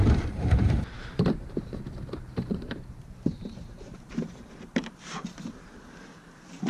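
Scattered knocks, clicks and scrapes of gear being handled against a plastic fishing kayak, a Native Watercraft Manta Ray 12XT, at the launch. A low rumble fills the first second, and there is a sharper knock near the end.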